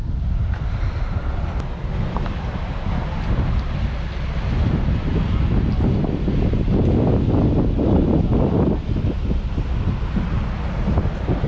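Wind buffeting the microphone, a steady low rumble, over the wash of inlet water, with passing motorboats faintly mixed in.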